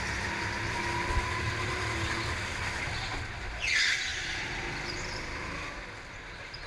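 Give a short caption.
Go-kart engine running under the driver, its pitch rising and falling as it accelerates out of corners and drops off into them.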